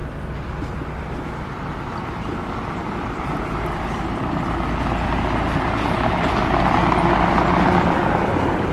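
A motor vehicle passing by, its engine and tyre noise growing louder to a peak about three-quarters of the way through, then fading away.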